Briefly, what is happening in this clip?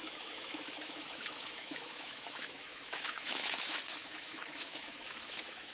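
Shallow stream trickling over rock, a steady running of water.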